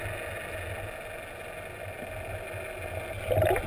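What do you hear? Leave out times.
Muffled underwater sound picked up by a submerged camera: a steady hum with water noise, broken now and then by sharp knocks and bumps.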